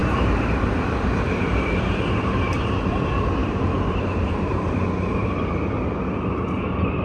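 A steady, unchanging rumbling noise with a low hum beneath it.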